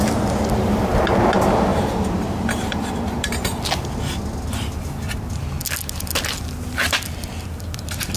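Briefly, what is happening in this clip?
Steel seat-lift bracket and hardware clinking and knocking against a truck seat's metal mounting plate as it is worked into place by hand, a string of scattered sharp clicks over a low steady hum.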